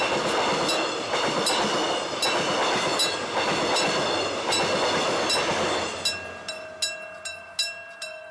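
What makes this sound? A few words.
level crossing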